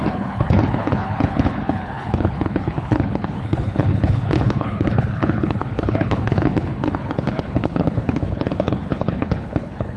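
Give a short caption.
Aerial fireworks display.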